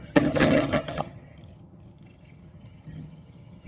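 A short, loud burst in the first second: a person's voice mixed with clattering. After that there is only a low, steady background.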